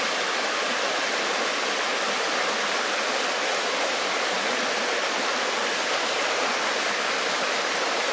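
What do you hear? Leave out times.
Shallow river rushing over rocks, water spilling in a small cascade over a stone: a steady, even rush of splashing water that never lets up.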